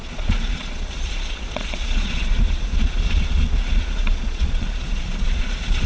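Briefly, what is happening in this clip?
Downhill mountain bike riding over snow, heard from a helmet camera.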